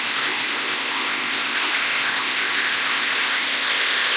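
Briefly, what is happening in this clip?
N scale model trains, an E231-series Tokaido Line set among them, running on the layout's track: a steady rushing whir of wheels on rail with a faint motor hum that comes and goes.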